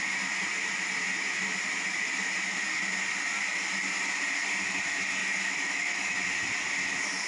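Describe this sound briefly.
Large horizontal band sawmill running steadily as its blade cuts lengthwise through a big log on the carriage, a continuous high-pitched mechanical sound.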